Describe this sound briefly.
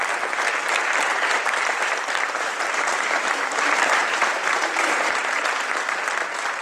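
Auditorium audience applauding, many hands clapping steadily.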